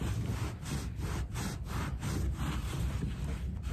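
A cloth rubbing dark wax into a paper-decoupaged board, working it in with faint, repeated back-and-forth strokes about three a second.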